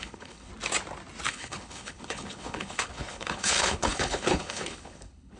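Cardboard box being opened by hand: flaps pulled apart and rubbed, with scattered taps and clicks and a louder tearing, scraping stretch about three and a half seconds in.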